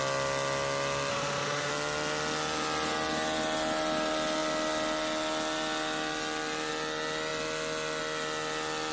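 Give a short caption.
Small engine of a homemade ultralight backpack helicopter, first running with an even pulsing beat.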